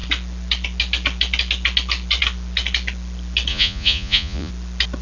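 Typing on a computer keyboard: quiet, irregular key clicks, a few per second with short pauses, as text and numbers are entered into a spreadsheet, over a faint low steady hum.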